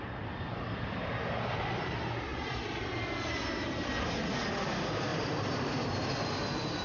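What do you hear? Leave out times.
Jet airliners on landing approach passing low overhead, two passes: each swells to a loud jet roar and fades. During the first a high engine whine falls in pitch as the plane goes by.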